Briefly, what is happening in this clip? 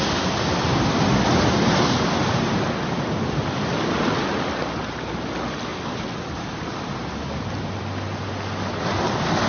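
Ocean surf.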